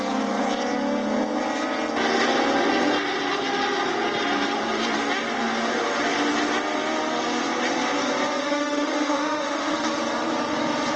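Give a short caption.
A pack of touring race cars running through the corners together, many engines overlapping at once, their pitches rising and falling as the drivers lift off and accelerate.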